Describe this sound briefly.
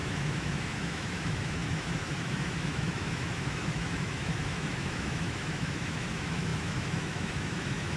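Steady rush of a small waterfall pouring over rock into a shallow pool.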